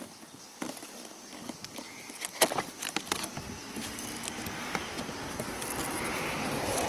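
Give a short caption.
Cardboard box being opened by hand.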